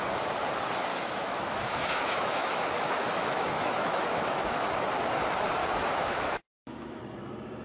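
Surf breaking on a beach: a steady wash of waves, swelling a little about two seconds in. Near the end it cuts off abruptly to a quieter, steady engine and tyre drone heard inside the cabin of a Mazda BT-50 ute driving on sand.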